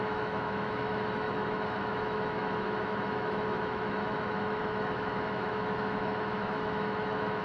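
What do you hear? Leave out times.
Metal lathe running steadily, a constant hum with several fixed tones and no change in speed, while a cobalt drill bit in the tailstock is hand-fed into the spinning workpiece.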